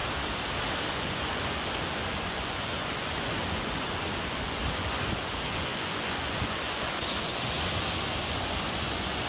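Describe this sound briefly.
Steady rushing roar of the high, heavy-flowing Coban Sriti waterfall, a plunge of about 120 m, heard across the gorge.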